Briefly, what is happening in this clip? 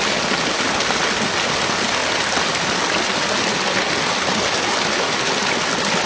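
Small waterfall pouring onto rocks into a foaming pool: a steady, even rush and splash of falling water.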